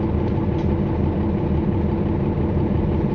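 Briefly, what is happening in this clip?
A Cummins ISL9 inline-six diesel engine of a transit bus running steadily, heard from inside the bus, its pitch holding level with no revving or gear changes.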